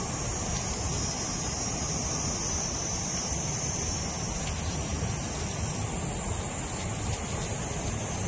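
Insects droning in a steady high-pitched chorus, growing a little louder about halfway through, over a low background rumble.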